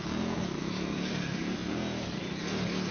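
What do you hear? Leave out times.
Small motorcycle engine running close by, its note wavering a little.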